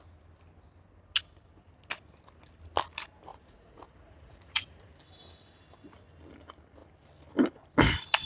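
A person chewing a mouthful of chicken curry and rice close to the microphone, with wet mouth clicks and smacks about once a second and a louder, longer mouth noise near the end.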